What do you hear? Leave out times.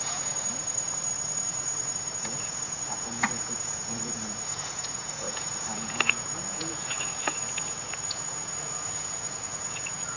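Steady high-pitched drone of insects in forest, with a few faint scattered ticks.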